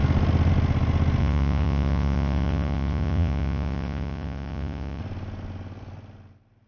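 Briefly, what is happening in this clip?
Honda CX500 V-twin motorcycle engine running at low speed in slow town traffic.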